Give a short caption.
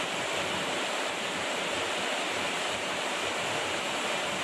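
Heavy tropical downpour: a loud, steady, even rush of rain that does not let up.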